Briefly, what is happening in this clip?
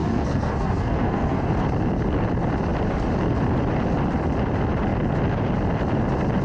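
Steady rush of wind on the microphone mixed with water and spray rushing past the hulls of a Hobie Tiger catamaran sailing fast, at about 16 to 19 knots.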